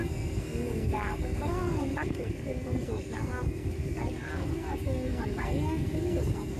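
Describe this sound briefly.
A woman talking over the steady drone of a small engine, with wind buffeting the microphone.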